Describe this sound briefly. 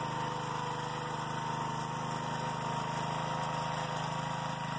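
1983 Wheel Horse C145 garden tractor's single-cylinder Kohler engine running steadily under load as the tractor pulls a moldboard plow through sod, with a thin steady whine above the engine note.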